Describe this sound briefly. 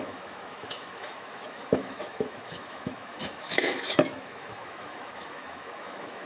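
Metal kitchen utensils and cookware clinking and knocking.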